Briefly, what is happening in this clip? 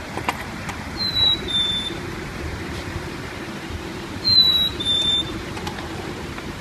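Black-capped chickadee's two-note 'fee-bee' whistle.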